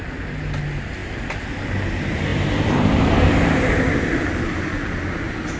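A motor vehicle passing by, its engine and road noise swelling to a peak about halfway through and then fading.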